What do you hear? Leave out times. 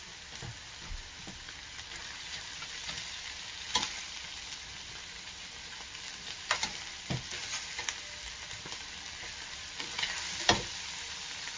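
Ground beef and onions sizzling in a stainless steel skillet, with a metal spatula clacking against the pan now and then as the mixture is stirred.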